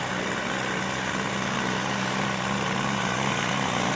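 Diesel farm tractor engine working hard at full throttle, pulling a weight-transfer sled, a steady drone that creeps slightly louder.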